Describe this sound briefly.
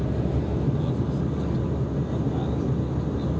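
Jet airliner cabin noise in cruise flight: a steady low rumble of engines and rushing air heard through the fuselage.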